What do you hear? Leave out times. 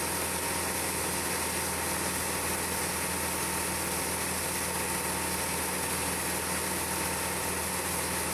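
Film projector running: a steady mechanical whir with hiss and a constant hum, unchanging throughout.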